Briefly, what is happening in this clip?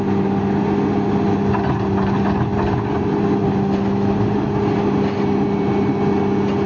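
Heavy diesel road-building machinery running at a constant speed: a loud, even engine hum.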